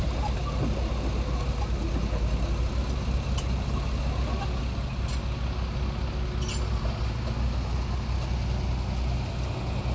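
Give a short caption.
Crawler excavator's diesel engine running steadily under load, with a heavy low drone.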